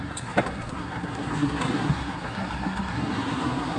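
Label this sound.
truck engine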